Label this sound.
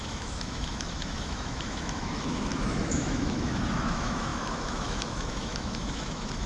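wind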